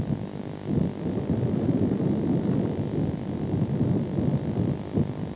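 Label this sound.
boat engine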